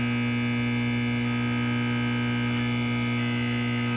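A faint, steady electrical hum at one unchanging pitch with many overtones.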